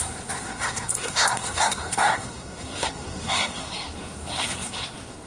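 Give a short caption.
Boston terrier panting hard in short, irregular huffs.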